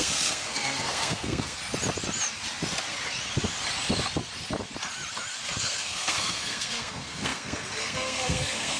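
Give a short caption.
Electric 4WD short course RC trucks racing on a dirt track: a high motor whine that rises and falls with the throttle, over tyre hiss and scattered knocks as the trucks land and hit the track.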